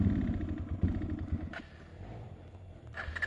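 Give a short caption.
Dirt bike engines running close by with a rapid, steady firing beat.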